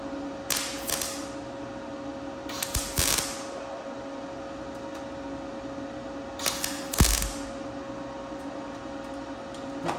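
MIG welder tack-welding a steel flare onto a steel car fender: about four short bursts, each under a second, a few seconds apart.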